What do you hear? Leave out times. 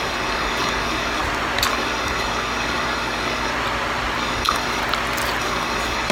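Small plastic sauce cup being handled, giving a few faint clicks.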